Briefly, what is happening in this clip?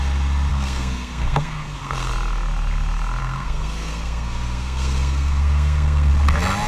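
Car engine running as the car drives slowly, its pitch rising and falling with the throttle, over a heavy low rumble on the microphone mounted outside the car.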